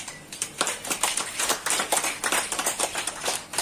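Scattered applause: a small audience clapping unevenly, many separate claps a second.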